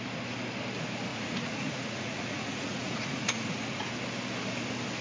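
Commercial kitchen sound: a steady hiss of meat sizzling on a flat-top griddle over a low hum, with a few light metal clinks.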